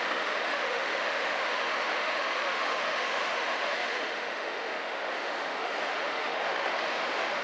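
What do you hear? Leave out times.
Light aircraft's piston engine and propeller running at taxi power.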